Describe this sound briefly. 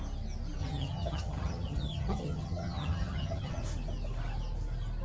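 A flock of chickens feeding: many young birds peeping in short, high, falling chirps, with hens clucking.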